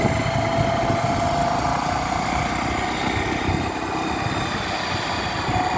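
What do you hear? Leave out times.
A vehicle's engine running steadily while driving along a road, mixed with wind and road noise.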